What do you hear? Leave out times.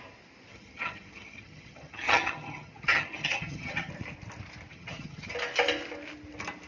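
Metal clanks and clicks from the roller chain and sprocket of a mobile concrete block machine being worked by hand.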